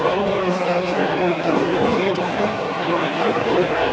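Bombardier Innovia Metro Mark 1 people mover car running along its guideway, heard from inside the car: a steady running noise of steel wheels on the rails with a low motor hum.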